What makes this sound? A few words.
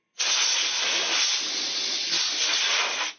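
air blow gun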